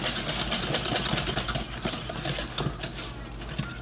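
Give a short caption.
Wire whisk beating mashed potatoes with heavy cream in a stainless steel saucepan.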